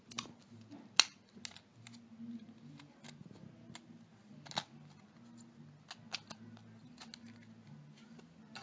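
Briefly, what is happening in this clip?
A clear plastic blister pack being worked open by hand: scattered clicks and crackles of the thin plastic.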